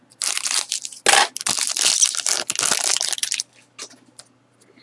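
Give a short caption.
A foil trading-card pack is torn open and crinkled.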